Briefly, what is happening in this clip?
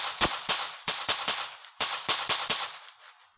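Calico M100P .22 LR semi-automatic pistol firing a long string of shots.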